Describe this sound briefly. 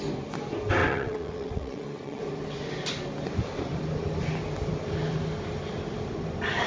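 Kone EcoDisc gearless elevator car travelling up one floor, heard from inside the car: a low steady hum of the ride.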